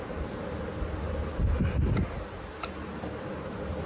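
Objects being handled: a few light clicks and a couple of dull knocks about two seconds in, over a steady low hum.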